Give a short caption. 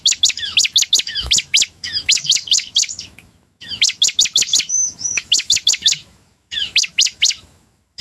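Ciblek (a prinia) singing energetically.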